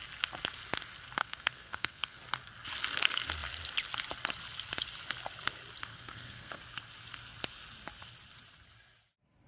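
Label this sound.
sizzle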